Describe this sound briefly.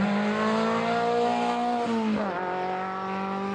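Historic Škoda 130 RL rally car's engine at high revs going past.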